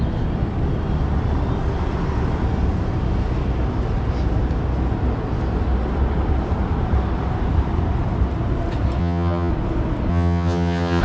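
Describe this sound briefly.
Downtown street ambience: a steady rumble of passing traffic.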